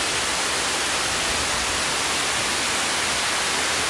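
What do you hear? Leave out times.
Amicalola Falls' falling water: a steady, unbroken rush that holds at the same level throughout.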